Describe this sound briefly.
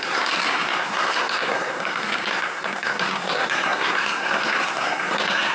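A motorized marble machine running: a steady mechanical hum under a constant stream of clicks and taps as marbles roll along its tracks and drop and knock against one another.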